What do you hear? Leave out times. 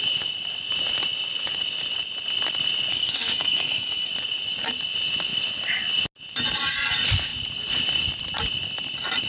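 Night insects chirping.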